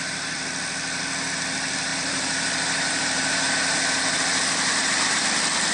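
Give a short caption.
Massey Ferguson tractor engine running under load as it pulls a six-furrow Overum reversible plough, with a crackle of stubble and soil being turned.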